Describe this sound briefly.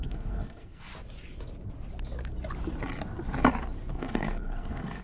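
A dog chewing and crunching a raw carrot, in irregular crackles.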